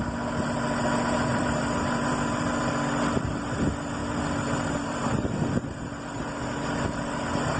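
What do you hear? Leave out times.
Tractor engine running at idle, a steady hum, with wind buffeting the microphone.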